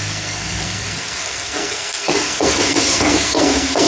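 Onion-tomato tempering sizzling in a metal kadai. About two seconds in, a long steel spoon starts stirring it, scraping and knocking against the pan about three times a second.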